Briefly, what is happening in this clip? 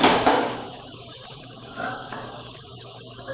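Sewer inspection camera push cable being fed by hand into a drain line.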